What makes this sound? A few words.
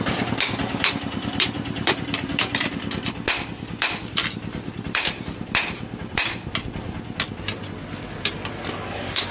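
hammer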